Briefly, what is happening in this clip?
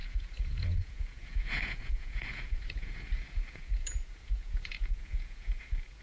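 Low, irregular thumping of water and wind against a small boat.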